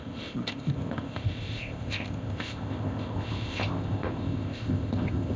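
Hands squeezing and turning raw chicken pieces in a watery marinade in a metal pot: wet squelching and sloshing, with a few light clicks.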